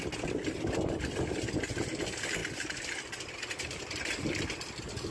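Wire shopping trolley pushed over car-park asphalt, its wheels and metal basket rattling in a dense, continuous, noisy clatter.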